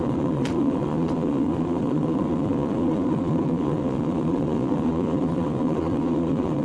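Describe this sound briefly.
Airbus A320neo airliner running steadily at low power: a constant drone with a steady hum, holding the same pitch and level throughout.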